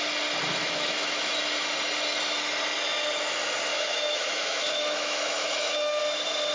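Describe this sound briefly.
CNC wood router's spindle running steadily at high speed, its carving bit cutting a floral relief into a wooden panel: a constant whine of several fixed tones over the rasping hiss of the cut.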